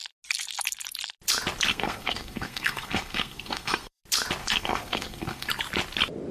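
Close-up crunching and chewing of crisp food: quick crackly bites, with a short pause about three and a half seconds in. A steady hiss comes in near the end.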